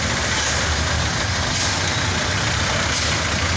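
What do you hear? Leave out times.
Engine of a large vehicle running steadily as it rolls slowly through traffic, heard from inside its cab.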